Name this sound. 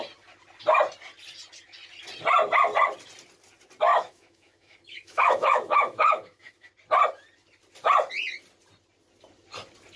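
dog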